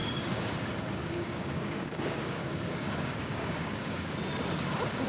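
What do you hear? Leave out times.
Steady rushing noise of wind and water on the river, with a faint low hum underneath.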